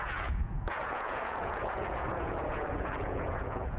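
High-power rocket motor burning as the rocket climbs: a loud rushing noise that drops out for a moment about half a second in and then resumes. Wind rumbles on the microphone underneath.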